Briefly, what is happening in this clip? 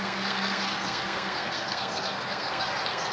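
Many birds chirping in quick, high, short notes over a faint steady mechanical hum.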